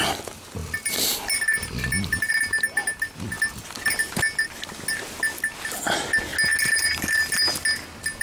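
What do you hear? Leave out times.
A small bell on a hunting dog's collar jingling in uneven runs as the dog moves about, over rustling through dry grass and stubble.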